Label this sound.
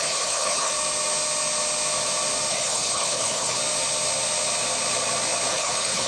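milling machine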